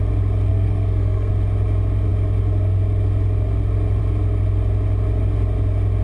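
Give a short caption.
Four Winns 21 cuddy cabin boat's engine running steadily at towing speed while pulling a wakeboarder, a loud, even drone with a heavy low rumble, mixed with the rush of the wake behind the boat.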